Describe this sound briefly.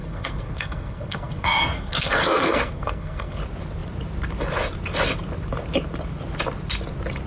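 Close-miked biting and chewing of a large piece of soy-braised pork: scattered wet mouth clicks and smacks.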